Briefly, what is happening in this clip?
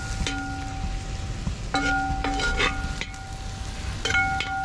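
Onions, shallots and chopped ginger sizzling in coconut oil in an uruli while a spoon stirs them, knocking and scraping against the vessel in several bursts. Each knock sets the vessel ringing briefly.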